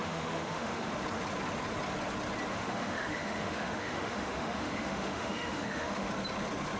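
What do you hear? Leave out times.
Komatsu crawler bulldozer's diesel engine running steadily while the machine creeps onto a flatbed truck's steel deck, tracks clanking.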